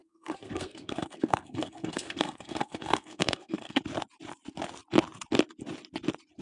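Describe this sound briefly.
Slate pencils being bitten and chewed: a dense run of sharp, crisp crunches in quick succession, with two brief pauses.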